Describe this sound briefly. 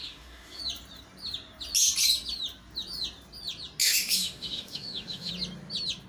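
Pet budgies and chicks chirping in quick, high, repeated peeps, with a few loud sharp knocks scattered through.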